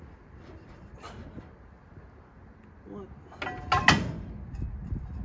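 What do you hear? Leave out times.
A cast-iron brake drum being handled and slid over a front wheel hub: scattered metal knocks, clunks and scrapes.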